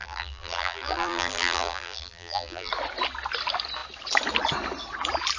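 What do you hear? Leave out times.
Kayak paddling: a double-bladed paddle dipping into calm water and dripping as it lifts, in an uneven run of small splashes.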